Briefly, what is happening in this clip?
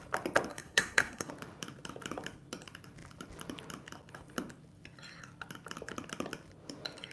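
Fork beating a thick ricotta and egg filling in a glass bowl: irregular quick clicks and scrapes of metal against the glass, with a few louder knocks.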